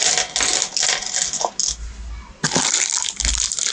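Plastic bags of plastic game chips rustling and crinkling as they are handled, in two spells with a short pause a little under two seconds in.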